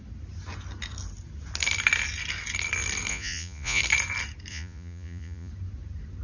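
A small hard object clinking and rolling on a tile floor, twice: about two seconds in for most of a second, and again briefly about four seconds in, each time with a light metallic ring.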